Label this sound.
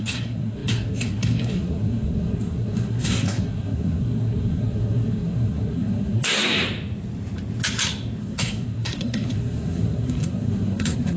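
rifle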